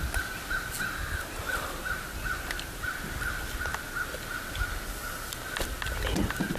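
A short, high call repeated steadily about four times a second from an animal in the background, with a few sharp clicks and knocks in the last couple of seconds.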